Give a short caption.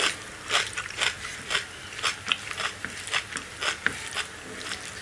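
Close-miked chewing of mouthfuls of dal, rice and potato sabzi eaten by hand: an irregular run of short wet clicks, smacks and small crunches.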